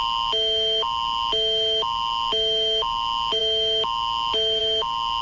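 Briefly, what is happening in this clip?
Canadian Alerting Attention Signal of the Alert Ready emergency alert system.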